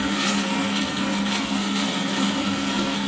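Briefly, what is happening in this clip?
Steady hum of a running workshop machine.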